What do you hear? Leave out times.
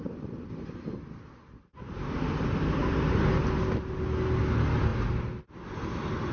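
Wind noise and distant jet engine rumble.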